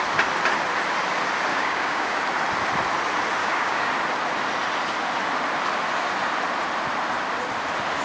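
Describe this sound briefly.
Steady outdoor city traffic noise, with a few faint short clicks.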